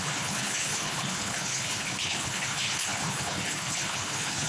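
Steady sizzle of dough frying in hot oil, with three sharp clicks of a steel spoon against a steel bowl.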